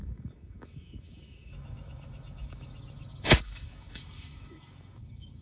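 A single shot from a suppressed FX PCP air rifle, about two-thirds of the way in: one sharp crack.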